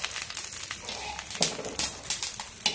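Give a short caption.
Hot oil tempering of mustard seeds, urad dal and curry leaves sizzling on the chutney, with many small crackling pops over a steady hiss.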